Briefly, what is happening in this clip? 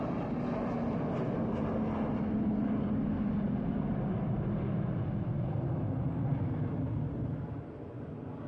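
Boeing 737-300 jet airliner taking off and climbing past.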